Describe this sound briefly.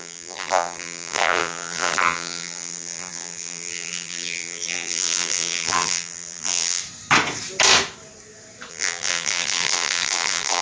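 Kitchen clatter of rotis being made on a gas stove: steel tongs and utensils clicking and knocking against the griddle and dishes. Sharp irregular knocks throughout.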